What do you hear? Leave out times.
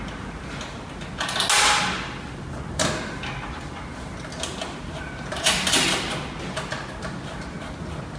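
Irregular clicks and light knocks of a heavy battery cable being handled and fitted onto an inverter's positive terminal.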